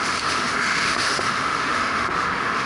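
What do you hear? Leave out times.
Steady rushing of river water pouring over the dam, with a few faint clicks.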